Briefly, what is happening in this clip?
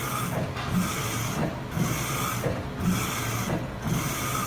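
Ricoh direct-to-garment printer printing on a shirt.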